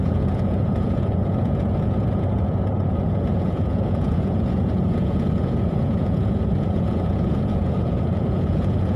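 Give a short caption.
Steady engine and tyre noise inside a car's cabin as it drives along an open road at an even speed.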